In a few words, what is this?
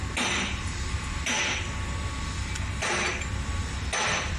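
metal knock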